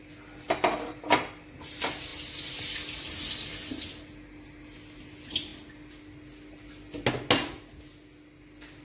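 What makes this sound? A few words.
running water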